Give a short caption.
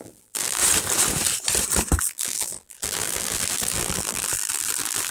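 A hand rummaging through polystyrene packing peanuts in a cardboard box.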